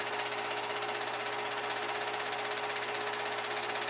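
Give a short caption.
Film projector running steadily: a continuous mechanical noise with a constant hum underneath and a few light ticks.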